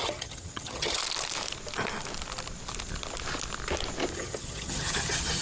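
Banana leaf crinkling and rustling as food is served onto it by hand, with many small sharp ticks and crackles.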